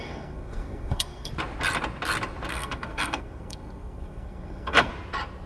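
Socket ratchet wrench clicking in a run of short strokes, then a few more after a pause near the end.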